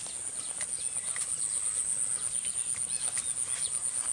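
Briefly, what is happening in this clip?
Insects trilling steadily in a high, fast-pulsing tone, with short chirping bird calls coming and going over a low rumble.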